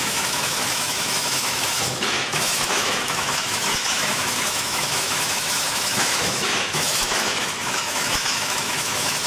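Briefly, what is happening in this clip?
Automatic chain-link fence weaving machine running: a steady metallic clatter and rattle as it spirals wire into diamond mesh.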